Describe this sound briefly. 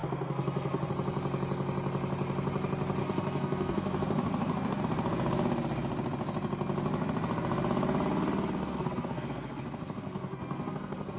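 Detroit Diesel 8V92 turbocharged two-stroke V8 diesel engine running on a test stand, with a steady, fast-pulsing idle.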